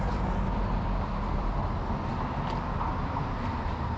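Steady low rumble of a vehicle engine running, with a faint steady whine over it.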